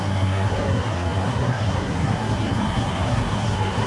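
1969 Pontiac GTO's 400 cubic-inch Ram Air III V8 running steadily and low-pitched as the car rolls slowly past at low speed.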